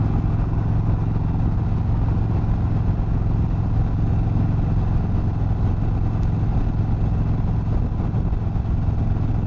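2022 Indian Chief Bobber Dark Horse's Thunderstroke 116 V-twin running steadily at cruising speed on its stock exhaust, with wind and road noise.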